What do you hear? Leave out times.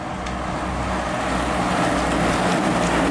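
A motor vehicle approaching along the road.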